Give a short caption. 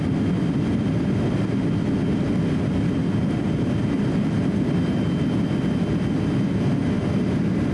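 Steady in-cabin noise of a Boeing 787-8 climbing out after takeoff: the constant low rush of its GEnx-1B turbofan engines and the airflow, heard from a window seat beside the engine, with a faint steady high whine over it.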